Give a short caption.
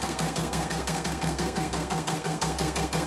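CNY E900 portable embroidery machine stitching, its needle mechanism clattering in a fast, even rhythm.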